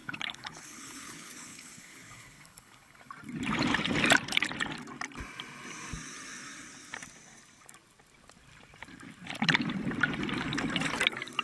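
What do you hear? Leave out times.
A scuba diver breathing through a regulator underwater.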